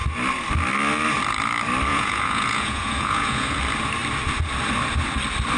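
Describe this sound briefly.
Off-road dirt bike engines revving up and down as the bikes ride a dirt track.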